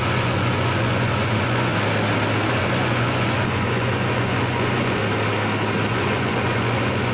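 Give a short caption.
Light aircraft's piston engine and propeller running steadily in cruise flight: a loud, even low hum with a rushing noise above it.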